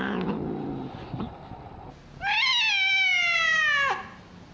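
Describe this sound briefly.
Cats yowling: long, wavering, drawn-out caterwauls, with two cats squaring off. Several calls slide downward in pitch.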